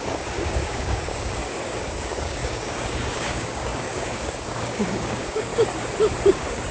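Steady rushing of a mountain valley stream, with a few short chuckling hums from a woman near the end.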